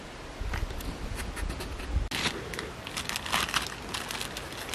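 A plastic bag being handled, crinkling in a dense run of sharp crackles from about two seconds in. Before that there is a low rumble with a few light clicks.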